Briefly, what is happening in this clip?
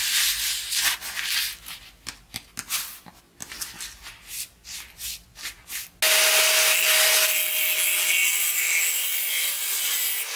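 An angle grinder disc grinding into a steel axe head clamped in a vise.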